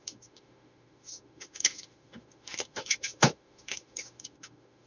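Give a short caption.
Trading cards in hard plastic top-loaders and sleeves being handled and sorted: irregular clicks and taps as the plastic holders knock together, with soft sliding and rustling in between. A faint steady low hum runs underneath.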